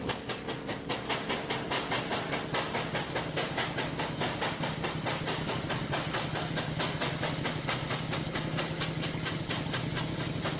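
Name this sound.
steam locomotive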